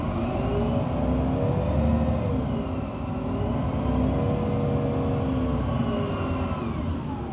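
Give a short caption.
Iveco Cursor 8 diesel engine of an Irisbus Citelis 18 articulated bus under way, its pitch rising and falling over and over with several sharp dips, as the bus speeds up and slows and its Voith automatic gearbox changes gear. A fainter high whine rises and falls along with the engine.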